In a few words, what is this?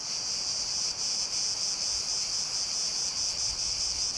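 cicada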